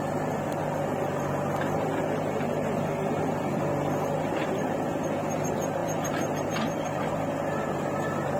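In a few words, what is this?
diesel engine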